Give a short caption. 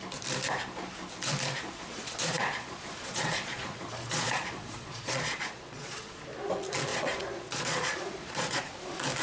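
Kitchen knife chopping cilantro finely on a wooden cutting board.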